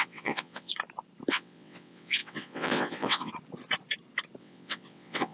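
A person chewing food close to the microphone: faint, irregular wet clicks and mouth smacks, with a longer noisy breath-like sound about three seconds in.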